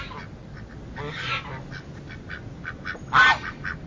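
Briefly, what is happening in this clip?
Flock of domestic geese gabbling and honking.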